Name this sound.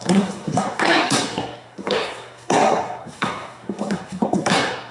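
plastic bottle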